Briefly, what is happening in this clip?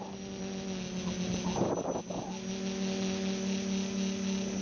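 Tricopter's three SunnySky 1400KV brushless motors and Graupner propellers buzzing steadily in flight, heard from the onboard camera.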